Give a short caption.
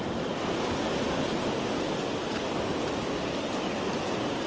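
Ocean surf breaking and washing onto a sandy beach.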